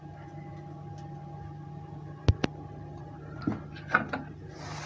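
Kitchen utensil sounds: two sharp clicks in quick succession about halfway through as the spoon is put down, then a few lighter knocks and a soft scrape as the wooden cutting board of chopped bacon is handled, over a faint steady hum.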